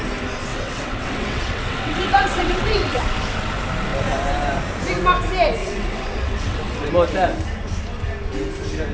A Band of Buriers / Happening N°1 / Part 8